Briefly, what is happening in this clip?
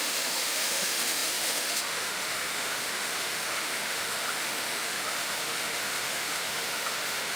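Small waterfall with a modest flow, thin streams of water running down a steep rock face and splashing onto stones: a steady hiss of falling water.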